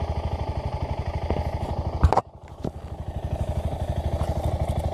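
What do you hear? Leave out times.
Motorcycle engine running with a steady, even pulsing beat.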